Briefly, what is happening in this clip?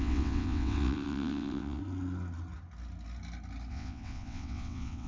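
ProCharger-supercharged Pontiac G8 GT's 6.0-litre V8, with a cam, Kooks headers and Solo exhaust, rumbling as the car drives slowly around a lot.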